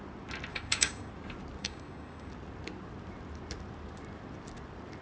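Small plastic pieces of a magnetic Meilong 4x4 M speedcube clicking as they are fitted into the partly assembled cube: a quick cluster of clicks about a second in, the loudest, then a few single clicks spaced out.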